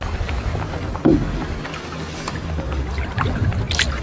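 Canoe paddle strokes: the blade swishes through the water twice, about four seconds apart, with a short thump about a second in, over a low steady hum.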